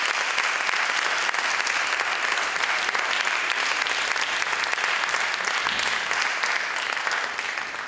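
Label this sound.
applause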